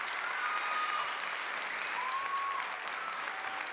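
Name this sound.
crowd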